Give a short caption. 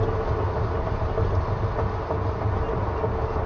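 Road noise from a Tesla Model 3 Performance, an electric car, driving at steady speed on a paved mountain road: a steady low rumble of tyres on asphalt with a faint even hum.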